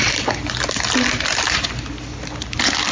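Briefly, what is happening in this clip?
Crinkly plastic snack bag rustling and crackling in irregular bursts as it is handled.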